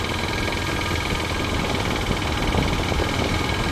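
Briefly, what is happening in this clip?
Wind buffeting the microphone while riding a motorcycle along a road, with the engine running steadily underneath.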